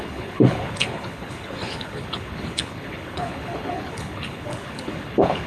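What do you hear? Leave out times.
Close-up chewing and mouth sounds of a person eating rice by hand, with fingers working food on a steel plate.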